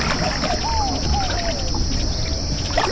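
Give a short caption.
Many short chirping bird calls, one after another, over a steady high-pitched whine.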